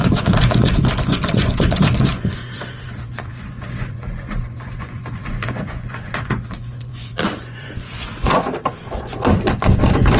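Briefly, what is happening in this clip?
Hands working at the sheet-metal access panel of a 2004 ICP air handler: scraping and rustling, with scattered clicks and knocks.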